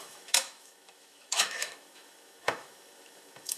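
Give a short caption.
Spatula scraping thick strawberry pie filling out of a metal can and into a glass baking dish, knocking against the can and the dish.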